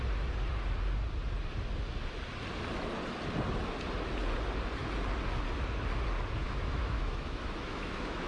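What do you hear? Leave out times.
Ocean surf breaking and washing up the beach in a steady rush.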